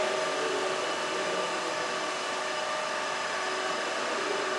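Steady mechanical whirring hum of the Cairngorm funicular railway, with several steady tones over an even rushing noise and no knocks or breaks.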